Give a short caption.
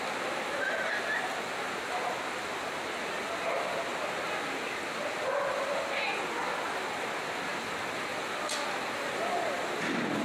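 A dog barking and yipping in short, scattered outbursts while it runs, over steady background noise.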